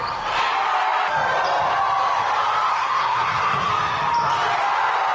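Basketball game sounds: a basketball bouncing on a hardwood gym floor over the steady noise of the crowd in the stands.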